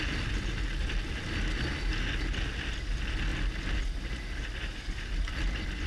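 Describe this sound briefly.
BMW R1200GS Adventure's boxer-twin engine running at low speed over a rough dirt track, the note swelling and easing as the throttle changes, under a steady low rumble of wind on the microphone.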